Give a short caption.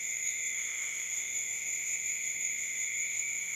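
Night chorus of frogs croaking in short repeated calls over a steady, high-pitched insect drone.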